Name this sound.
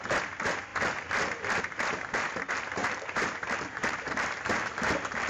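crowd clapping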